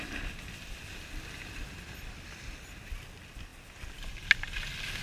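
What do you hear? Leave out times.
Skis sliding over groomed snow, a steady scraping hiss that swells and fades with the turns.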